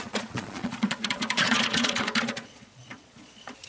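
Wet boiled noodles and draining water dropping out of a perforated metal strainer onto a large aluminium tray: a rapid pattering of drips and soft wet slaps, busiest about halfway through and dying down about three seconds in.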